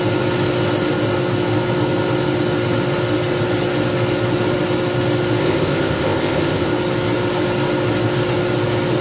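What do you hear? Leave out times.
Lathe motor running steadily and spinning a resin pen blank, with a steady hum. A brighter hiss from a pad or abrasive held against the spinning blank swells and fades a few times during finishing.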